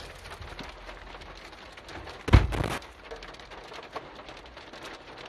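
Hailstones striking a car's roof and windows, heard from inside the cabin: a steady hiss with many sharp ticks. About halfway through comes one loud thump lasting about half a second.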